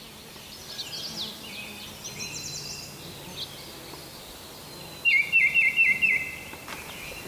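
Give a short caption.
Baltimore oriole calling.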